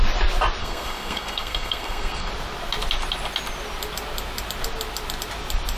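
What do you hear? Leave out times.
Quick, irregular clicking and tapping of a computer keyboard and mouse, over a steady low mains hum.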